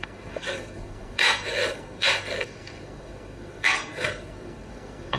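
A nearly empty plastic squeeze bottle of mustard squeezed onto a metal spoon, giving three sputtering squirts as air spurts out with the last of the mustard. A short click comes near the end.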